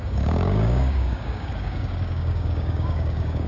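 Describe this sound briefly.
Classic cars' engines rumbling as the cars drive past.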